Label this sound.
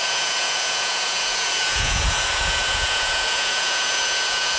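vacuum cleaner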